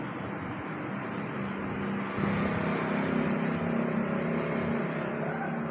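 Steady hum of a motor-vehicle engine and road traffic, growing a little louder about two seconds in.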